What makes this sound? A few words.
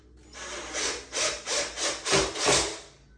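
cordless drill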